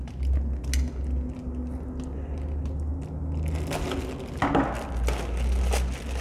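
Thin plastic bag crinkling as it is handled and cut open with a multi-tool blade, with a sharp click about four seconds in.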